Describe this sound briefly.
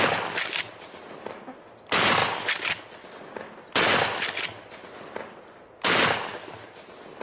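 A 12-gauge Mossberg 500 pump-action shotgun firing #8 birdshot.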